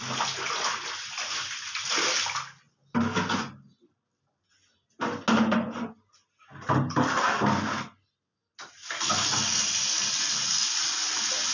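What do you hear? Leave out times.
Stiff brush scrubbing wet laundry on a concrete floor in short bouts.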